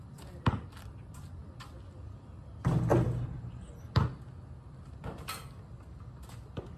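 Basketball bouncing on an asphalt driveway: a few separate sharp bounces, with a louder, longer impact about three seconds in.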